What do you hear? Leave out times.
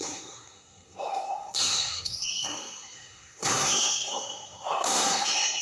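Badminton rally.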